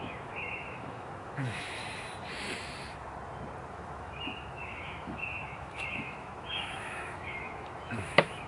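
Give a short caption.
A 2-litre plastic bottle of carbonated soda being chugged upside down: the drinker gulps while air glugs and hisses into the bottle in short bursts.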